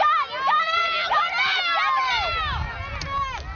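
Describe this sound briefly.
Many voices shouting and calling over one another: spectators and players yelling during a field hockey game, with a low rumble underneath.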